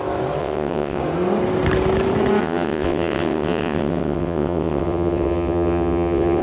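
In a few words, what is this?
car engine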